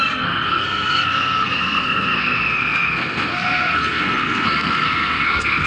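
A formation of military aircraft flying low overhead: loud engine roar with a high whine that slowly falls in pitch as they pass. It cuts off abruptly near the end.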